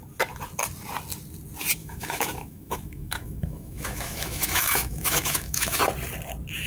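Small cardboard box being handled: flaps folding open and scraping, with steel impact sockets shifting and knocking inside. Irregular crunchy rustles and light clicks, busiest about four and a half seconds in.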